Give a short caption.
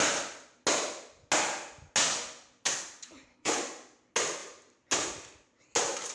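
A cheap plastic-and-wire box fan being smashed on a concrete floor.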